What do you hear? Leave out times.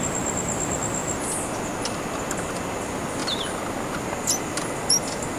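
Rainforest ambience.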